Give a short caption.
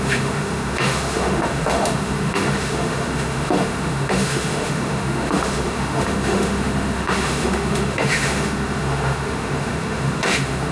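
A wooden spatula stirring mutton pieces boiling in water in a wide metal pan, knocking against the pan at irregular intervals, with bubbling underneath and a steady low hum.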